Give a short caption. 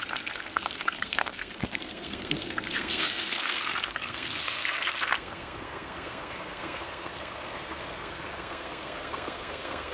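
Potato fries deep-frying in a large iron kadai of hot oil.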